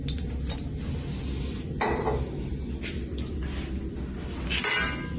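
Metal cookware clinking twice, about three seconds apart, the second clink the louder, over a low steady hum.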